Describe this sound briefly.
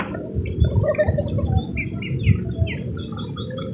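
Small birds chirping, many short quick calls scattered throughout, over a low rumble with a few soft thumps and a couple of sharp clicks.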